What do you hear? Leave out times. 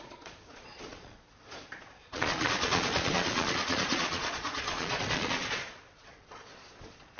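Split spruce root being drawn through awl holes in birch bark while stitching a canoe panel: scattered rubs and light knocks.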